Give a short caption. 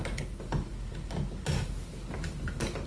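Scattered clicks, taps and knocks of a dimmer switch being worked into its wall box and its mounting screws fitted by hand and screwdriver, a few knocks louder than the rest.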